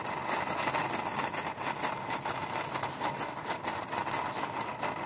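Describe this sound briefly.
Metal shopping cart rolling over a concrete floor, its wheels and wire basket rattling continuously with fast, fine clicks, over a steady hum of the store's ventilation.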